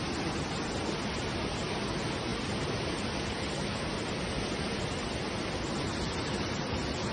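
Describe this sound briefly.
Fast-flowing muddy floodwater from an overflowing stream rushing past, a dense, steady noise.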